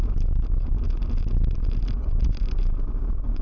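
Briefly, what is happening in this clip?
Steady low rumble of a car driving, road and engine noise heard inside the cabin, with faint scattered ticks and rattles.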